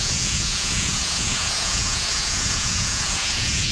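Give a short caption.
Abrasive blast nozzle firing grit at the steel tipper body of a dump truck, stripping rust and paint back to bare steel: a loud, steady hiss of compressed air and abrasive with a low rumble underneath.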